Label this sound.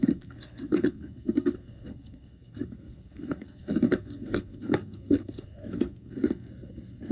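chewing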